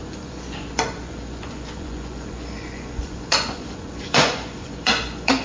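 A wooden spatula knocking against a frying pan while ground pork is stirred: a faint tap about a second in, then several sharp knocks from about three and a half seconds in, the loudest a little past four seconds.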